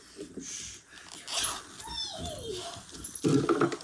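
A caged pet giving a single high whine that falls in pitch, a little past halfway through. Near the end comes a short, loud scraping noise.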